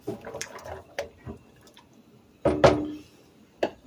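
Wooden spoon stirring pasta in a stainless steel saucepan of water, knocking against the pot in a series of short taps and clunks. The loudest clunks come a little under three seconds in and again near the end.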